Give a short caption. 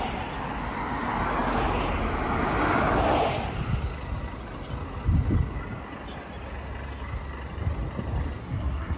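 Articulated lorry's diesel engine passing close by.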